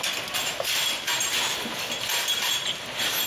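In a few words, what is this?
goat hooves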